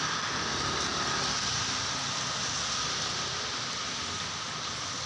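Street traffic: cars driving past on a wet road, with engine noise and a steady hiss of tyres on the wet surface.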